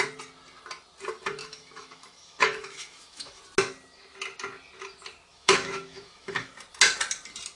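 Irregular metallic clicks of a screwdriver turning the drum-in-hat handbrake shoe adjuster through the access port in a rear brake disc, as the adjuster is wound towards tight. Some clicks set the steel disc briefly ringing.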